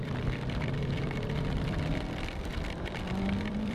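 Yamaha YZF-R3 parallel-twin engine running under way, under a steady hiss of wind and rain on the microphone. The engine note fades about two seconds in and returns at a higher, slowly rising pitch about three seconds in as the bike speeds up.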